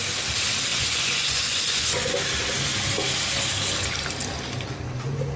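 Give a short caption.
Tomato stew sizzling in a pan on a hotplate.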